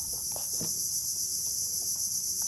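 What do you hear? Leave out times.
Insects chirring in a steady, high-pitched drone.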